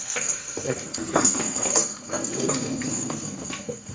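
A pet dog playing with its toy, making irregular knocks and scuffling sounds.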